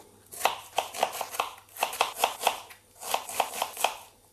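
Kitchen knife chopping an onion on a wooden cutting board: quick strokes in three short runs, about five a second, with brief pauses between them.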